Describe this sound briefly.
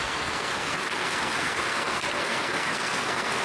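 Red sauce boiling hard and sizzling in a wok around a whole Muscovy duck, a steady hiss like rain.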